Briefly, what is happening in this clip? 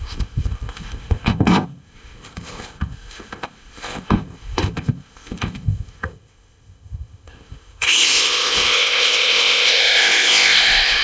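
Angle grinder cutting plastic trim.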